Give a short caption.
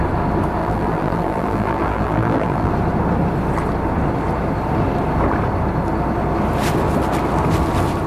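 Boat's engine running steadily at idle while the boat drifts, with wind buffeting the microphone.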